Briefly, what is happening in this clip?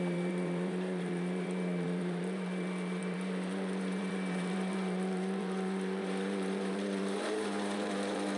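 Kirby upright vacuum cleaner switched on: its motor starts suddenly.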